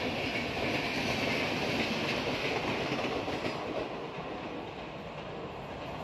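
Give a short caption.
Express passenger coaches passing through a station at speed without stopping: a steady rush of wheels with clickety-clack over the rail joints.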